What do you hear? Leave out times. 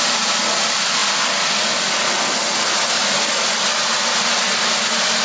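Nilfisk BA531D walk-behind scrubber dryer running while scrubbing a wet floor: its brush and suction motors give a steady hum under a continuous hiss.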